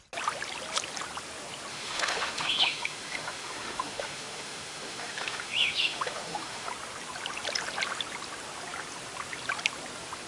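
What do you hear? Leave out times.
Gentle lake water lapping and trickling at a sandy, pebbly shoreline, with small light splashes at uneven intervals.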